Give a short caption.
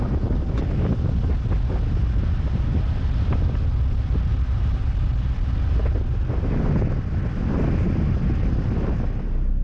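Car engine running at low speed, heard from inside the cabin as the car is driven slowly over a grassy dirt track: a steady low hum.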